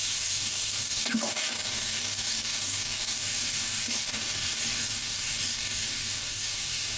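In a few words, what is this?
pot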